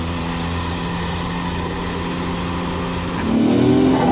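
Modified kei truck engine running steadily, then getting louder and climbing in pitch as it revs up about three and a half seconds in.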